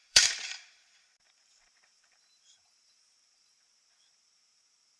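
A shotgun shot about a third of a second in, coming close after a first shot that is still dying away at the start; it fades within about half a second, leaving only a faint steady high hiss.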